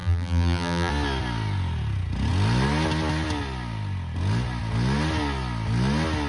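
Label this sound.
motorcycle exhaust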